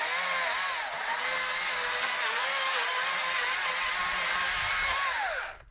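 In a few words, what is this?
chainsaw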